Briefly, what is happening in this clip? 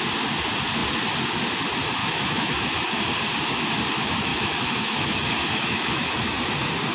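A wide waterfall carrying a heavy flow of muddy floodwater over a rock ledge, making a steady, unbroken rush of falling water.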